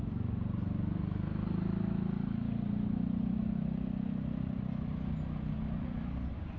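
A large truck's engine running close by amid street traffic. Its low pitched hum swells through the middle and eases off near the end.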